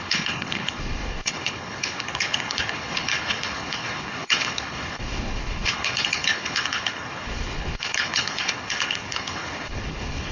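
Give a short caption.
Computer keyboard being typed on: faint key clicks in short bursts.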